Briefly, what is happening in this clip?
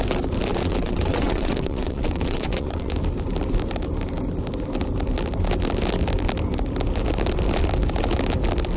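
Steady wind buffeting on the microphone while riding a bicycle off-road, with frequent knocks and rattles from the bumpy dirt trail.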